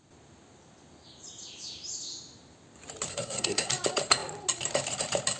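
Wire balloon whisk beating egg and sugar in a glass bowl. There is faint swishing at first, then from about halfway a fast, even run of clicking strokes as the wires hit the glass.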